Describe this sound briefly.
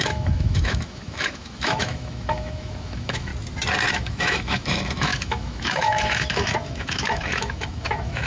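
Metal tools and suspension parts clinking and clanking in irregular bursts, with a couple of short metallic rings, while a front strut is worked back into place.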